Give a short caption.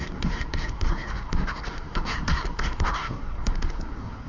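A stylus scratching and tapping on a writing surface in short, irregular strokes as a word is handwritten.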